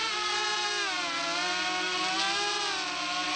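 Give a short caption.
Small FPV quadcopter's electric motors and propellers whining: a buzzing tone with many overtones that wavers up and down in pitch as the throttle changes.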